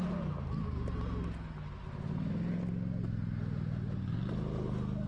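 Polaris Sportsman 850 ATV engine running under load on the trail. It eases off about two seconds in, then picks back up and holds steady.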